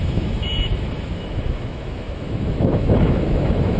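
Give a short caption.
Wind rushing over the action camera's microphone in paraglider flight.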